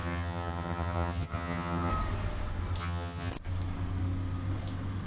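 Road traffic noise: a steady rumble of passing vehicles, broken by a couple of abrupt short gaps.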